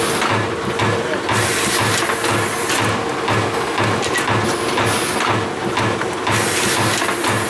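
FAS TW475 turret winder with its TU2201 tape unit running a roll-wrapping cycle: a steady mechanical clatter with a regular low thud about three times a second over a constant hum. A high hiss comes and goes every second or two.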